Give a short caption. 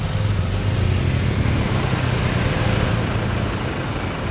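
Motor vehicle engines running steadily at low speed.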